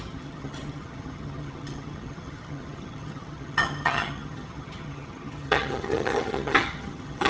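Plastic food processor bowl and lid clattering as they are handled and fitted together. A few light clicks come first, then louder short knocks and rattles from about three and a half seconds in.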